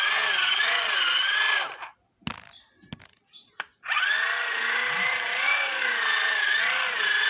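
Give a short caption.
Hand-cranked geared DC motor, salvaged from a children's ride-on toy and working as a generator, whining through its gear train as it is turned by hand to charge a phone, the pitch wavering up and down with the cranking speed.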